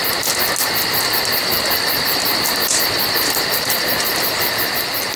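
Steady insect chorus of crickets chirping in a fast, even pulse, with three sharp clicks, the loudest about two and a half seconds in.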